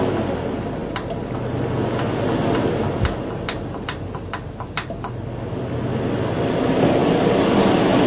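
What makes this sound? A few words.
fan heater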